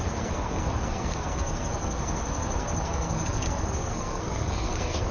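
An insect trilling steadily, a fast, even, high-pitched pulsing, over a low rumble, with a few faint light clicks.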